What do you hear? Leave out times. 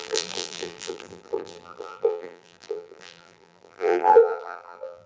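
A person laughing in a run of short bursts that trail off.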